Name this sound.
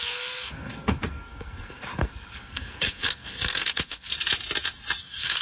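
welder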